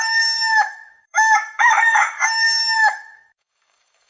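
Rooster crowing twice: the held end of one cock-a-doodle-doo, then a second full crow that stops about three and a half seconds in.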